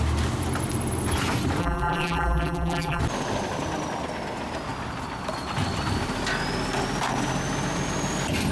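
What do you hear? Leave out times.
Natural-gas-powered automated side-loader garbage trucks running, their hydraulic arms lifting and dumping trash carts, with repeated loud bangs and clanks as the carts hit the hopper and are set back down over a steady engine hum.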